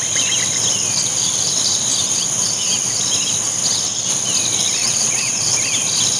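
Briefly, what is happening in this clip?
Forest ambience: a steady, high-pitched insect drone with many short, falling bird chirps over it, and two louder chirps late on.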